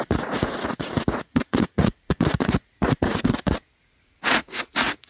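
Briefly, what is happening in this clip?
Dry grass nest material rustling and scratching close to the microphone.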